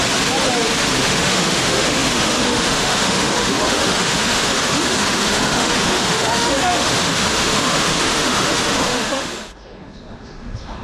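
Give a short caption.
Many dome-shaped water-bell fountains pouring into a shallow pool.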